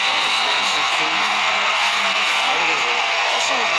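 Basketball arena crowd cheering: a steady roar of many voices, with individual shouts rising out of it.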